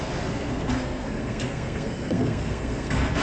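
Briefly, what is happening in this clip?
Commercial kitchen dish room: a loud, steady rushing noise from running equipment.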